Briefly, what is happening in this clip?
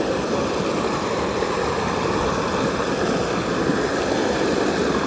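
Fast current rushing over and tumbling off a submerged concrete low-water crossing: a steady roar of water that grows slightly louder as the flow breaks into white cascades.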